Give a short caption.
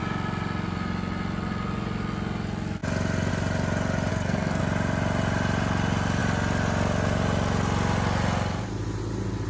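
John Deere E100 riding lawn tractor's engine running steadily as the tractor drives off and mows.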